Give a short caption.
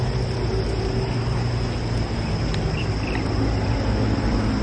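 A steady high-pitched insect drone over a continuous low rumble.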